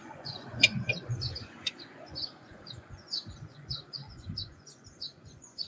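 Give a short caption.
Small birds chirping constantly in short, quick notes, with a few sharp metallic clicks of steel tyre levers against the moped's spoked wheel rim.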